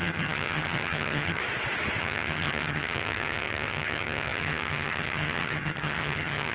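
Heavy rain falling on a wet road and grass, a steady even hiss, with irregular low rumbling that comes and goes underneath.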